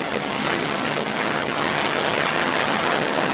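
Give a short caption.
Steady rush of wind and sea water heard from a moving ferry's deck, with wind buffeting the microphone. A faint steady hum from the ferry's engines runs underneath.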